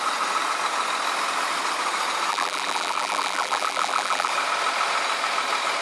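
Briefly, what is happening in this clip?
Iveco 440 PS dump truck's diesel engine running steadily while it drives the hydraulic tipping gear, raising the tipper body.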